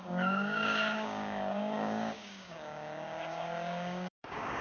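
Modified Mk3 Ford Fiesta's engine revving hard as the car accelerates away, its pitch climbing, then dropping at a gear change about two seconds in before climbing again more gently. The sound cuts off suddenly near the end and gives way to traffic noise.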